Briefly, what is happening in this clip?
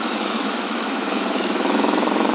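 Street traffic.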